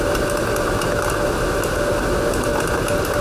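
Computer keyboard typing: quick key clicks in two runs, one about half a second in and one about two and a half seconds in, over a steady background hum.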